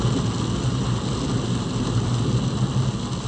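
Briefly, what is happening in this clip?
Heavy rain falling on a moving vehicle, heard from inside the cab, over steady engine and road noise.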